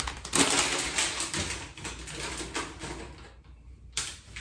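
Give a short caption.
A two-blade Schick disposable razor scraping through lathered stubble in short, irregular strokes.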